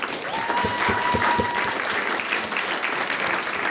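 Audience applauding steadily. About half a second in, a steady high tone sounds through the clapping for over a second.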